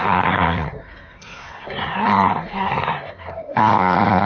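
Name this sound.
dog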